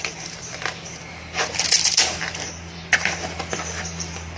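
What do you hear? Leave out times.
Handling noise from a fabric jig-storage bag being unfolded and smoothed out: rustling and scuffing of cloth and mesh.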